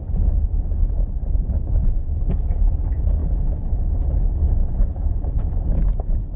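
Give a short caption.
2018 Subaru Forester driving slowly over a snowy, uneven field: a steady low rumble of the moving car, with scattered sharp knocks and rattles as it goes over bumps.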